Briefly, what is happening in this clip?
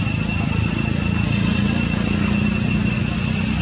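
Steady insect drone, a constant high whine, over a low continuous rumble.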